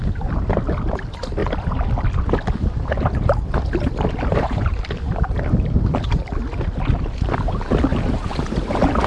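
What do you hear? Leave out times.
Water splashing and dripping around an Intex Challenger K1 inflatable kayak being paddled, in many small irregular splashes, over a steady low rumble of wind on the microphone.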